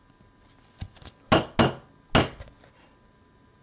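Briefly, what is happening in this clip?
Sharp plastic clicks and knocks as a trading card in a hard plastic holder is handled and set down on a table.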